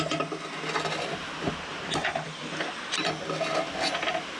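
Metal screwdriver shafts clicking and scraping against the inside of a radiator filler neck in irregular clinks, as two screwdrivers probe for a plastic cap that has dropped into the radiator.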